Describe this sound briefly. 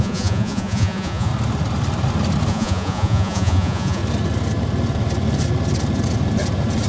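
Light aircraft's piston engine running steadily at low power, a loud, even low drone.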